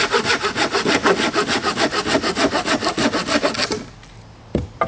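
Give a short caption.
Hand saw cutting through dead wood for firewood.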